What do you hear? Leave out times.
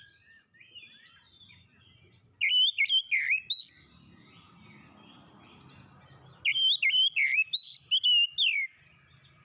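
Oriental magpie-robin (kacer) singing.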